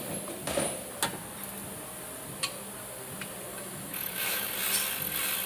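Hand work on an engine's intake manifold: metal parts and tools clicking and knocking a few times, then about two seconds of scraping and rustling starting about four seconds in, as a vacuum line and 10 mm bolt are fitted. A steady faint hum runs underneath.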